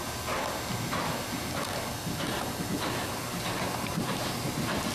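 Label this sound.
horse hooves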